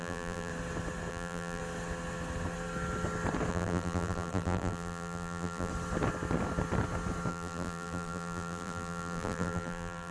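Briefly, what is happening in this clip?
Golfstream (Parsun) T8 two-stroke 8 hp outboard motor running steadily under way while being run in.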